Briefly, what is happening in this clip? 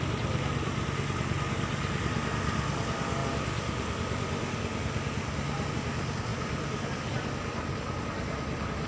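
Diesel engine of a large wooden river passenger boat running steadily as it pulls away from the pier.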